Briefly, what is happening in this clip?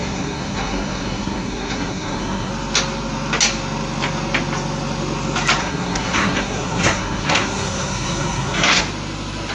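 JCB backhoe loader's diesel engine running steadily while its bucket digs into stony soil.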